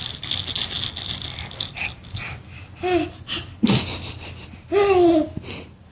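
A baby babbling in short vocal sounds: a brief one about three seconds in and a longer, falling one about five seconds in. Rustling and clicking run through the first two seconds, and there is a sharp knock just before the four-second mark.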